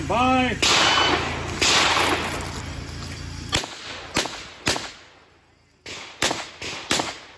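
Handgun shots on an outdoor range, the S&W 325 .45 ACP revolver: two shots with long echoing tails about a second apart, then six sharp shots in two quick strings of three, about half a second apart.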